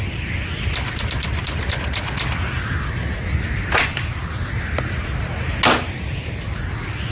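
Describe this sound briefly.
Sharp clicks and taps over a low steady hum.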